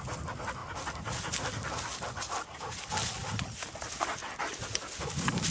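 A German shorthaired pointer panting steadily, close to the microphone.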